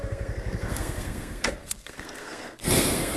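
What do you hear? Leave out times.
Motorcycle engine idling with a steady, even beat.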